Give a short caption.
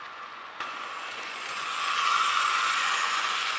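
HO-scale Bachmann Great Northern F7 locomotive and passenger cars running on model track: a steady motor whine with the rattle of wheels rolling on the rails.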